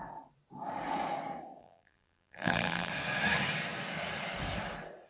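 Heavy, breathy exhalations close to the microphone in three bursts: two short ones, then a long one lasting about two and a half seconds.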